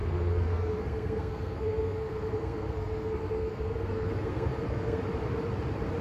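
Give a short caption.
MTR M-train electric multiple unit pulling away from a station, heard from inside the car.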